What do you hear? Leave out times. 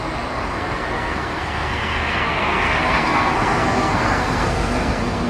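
Outdoor street ambience of steady road-traffic noise.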